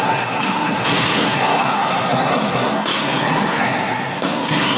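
Volleyball rally in a large gym: a volleyball being struck and thudding several times, a second or two apart, echoing around the hall, with players' voices calling.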